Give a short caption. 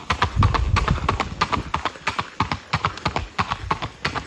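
Shod-or-bare hooves of a Missouri Fox Trotter gelding under saddle striking asphalt in a quick, even clip-clop.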